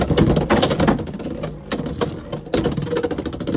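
Two Beyblade X spinning tops battling in a plastic stadium: a rapid, irregular run of sharp clicks and clacks as they knock against each other and the stadium walls.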